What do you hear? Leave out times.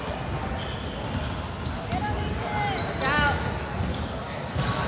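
A basketball dribbled and bouncing on a hardwood gym floor during play.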